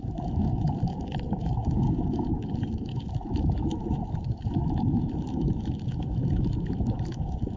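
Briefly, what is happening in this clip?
Water heard from an underwater camera.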